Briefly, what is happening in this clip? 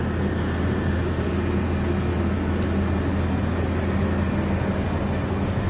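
Steady hum of street traffic and a running vehicle engine, low and even throughout.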